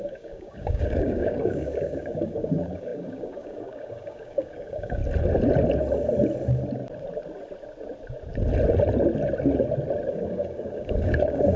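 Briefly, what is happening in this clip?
Muffled underwater sound heard through a GoPro's waterproof housing.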